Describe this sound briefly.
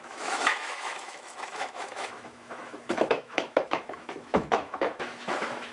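Dry cereal poured from a box into a small bowl.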